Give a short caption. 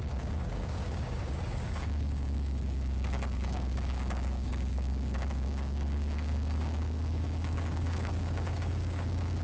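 Rat-rod pickup truck's engine pulling the truck along, heard from inside the cab.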